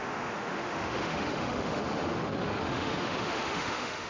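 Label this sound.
ocean waves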